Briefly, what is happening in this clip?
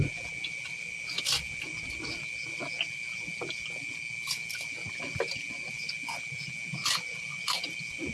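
A steady high-pitched drone of crickets, with scattered crunches, clicks and rustles of people eating rice, salted fish and kerupuk crackers with their hands off banana leaves.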